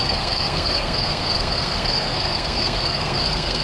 Lone Pine, CA, USA - Crickets on Owen's River Bank
Metabolic Studio Sonic Division Archives:
Recording of crickets taken at night on bank of Owens River. Recorded on Zoom H4N
14 August 2022, 22:00